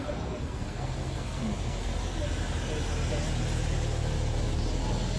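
Outdoor background sound: a steady low rumble with faint, distant voices.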